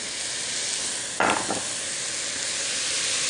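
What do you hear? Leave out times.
Zucchini and other vegetables sizzling steadily in a frying pan while a knife taps quickly on a wooden chopping board, cutting Swiss chard stalks.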